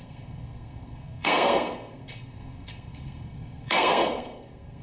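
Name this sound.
pistol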